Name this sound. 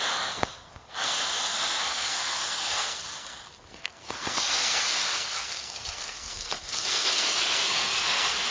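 leaves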